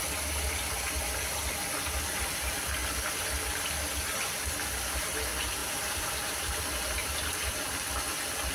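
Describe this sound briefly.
Grated potato fritters deep-frying in hot oil in a frying pan: a steady bubbling sizzle.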